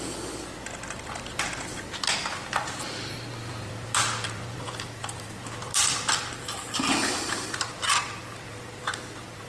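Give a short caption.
Irregular small clicks and taps of thin wires and small plastic and metal parts being handled in an open laptop's underside compartment, with a few sharper clicks.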